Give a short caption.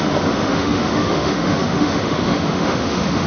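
A long freight train of covered open-top wagons rolling past at speed behind an electric locomotive: a steady heavy rumble with the clickety-clack of wheels over rail joints.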